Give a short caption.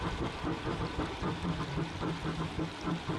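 Industrial saddle-tank steam locomotive working a train, its exhaust beating in a fast, even rhythm that slowly fades as it draws away.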